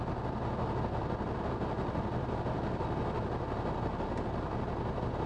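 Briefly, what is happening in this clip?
Jaguar XF 3.0-litre V6 diesel engine running steadily.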